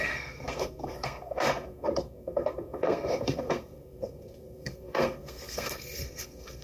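Small skincare containers being picked up and set down on a desk, making scattered knocks and light clatter. The sharpest knock comes about one and a half seconds in, with others near three and five seconds.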